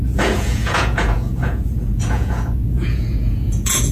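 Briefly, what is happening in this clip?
Small plastic and metal furniture-assembly parts being handled: irregular clicks, taps and clinks as pieces are picked up, set down and fitted.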